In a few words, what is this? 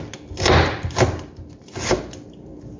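knife chopping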